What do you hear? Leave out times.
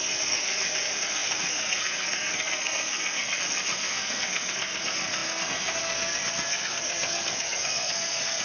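Antique belt-driven circular sawmill. The big saw blade hums as it spins.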